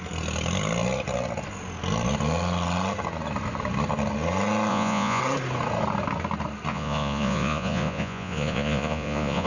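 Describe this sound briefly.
Engine of a modified off-road 4x4 competition vehicle being revved in short repeated bursts while crawling over rock.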